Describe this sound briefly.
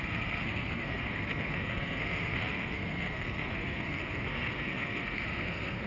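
Steady wind rushing over the microphone of a camera in flight, an even hiss with no engine tone.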